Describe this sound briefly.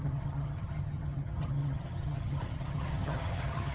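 Chime steam whistle of East Broad Top No. 16, a Baldwin 2-8-2 Mikado, blowing two long blasts, a short one and a long one, the grade-crossing signal. The last blast sags in pitch as it closes. The rumble of the approaching train follows.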